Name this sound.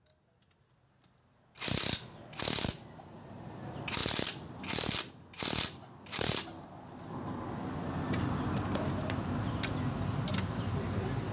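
impact wrench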